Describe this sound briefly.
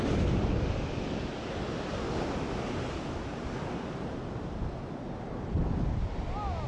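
Surf breaking on the shore and wind buffeting the microphone.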